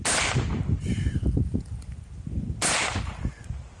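Two rifle shots about two and a half seconds apart, each a sharp crack with a short tail.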